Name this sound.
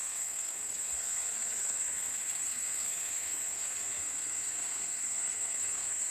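creek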